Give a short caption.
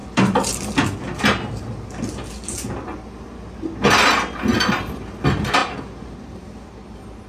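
Glass turntable plate and roller ring of a Hommer microwave being handled and fitted inside the cavity.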